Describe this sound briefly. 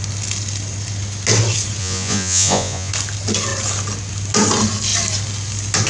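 Metal ladle stirring a pineapple curry in a metal pot, scraping and clinking against the pot several times over a steady low hum.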